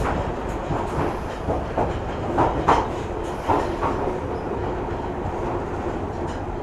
Underground to Piccadilly Circus
Underground train approaching Piccadilly Circus station